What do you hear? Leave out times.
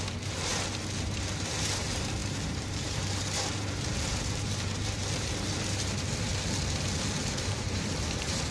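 Heavy rain pelting a moving car, heard from inside the cabin, over the steady low hum of the engine and wet road noise.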